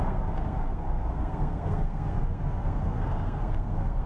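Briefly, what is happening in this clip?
Steady engine and tyre noise heard from inside a Honda Jazz's cabin as it drives slowly round a spiral car park ramp: an even, low rumble with no sharp events.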